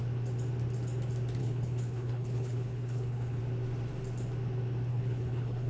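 Typing on a computer keyboard: a quick run of faint key clicks in the first couple of seconds, then a few scattered clicks, over a steady low hum.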